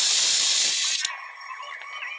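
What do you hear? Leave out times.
Metal lathe cutting a chuck back plate: the tool hisses against the spinning workpiece during facing and boring passes. The sound comes in a series of short clips that start and stop abruptly, some with a steady whine from the running lathe underneath.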